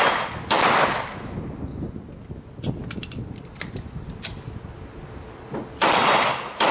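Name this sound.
pistol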